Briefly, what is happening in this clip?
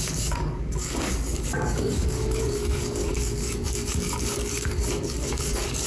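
Paint roller working paint onto the underside of a trailer: a faint, sticky crackle in repeated back-and-forth strokes.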